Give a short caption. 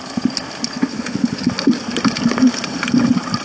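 Seawater splashing and gurgling around a camera at and just under the sea surface, with irregular splashes and small clicks.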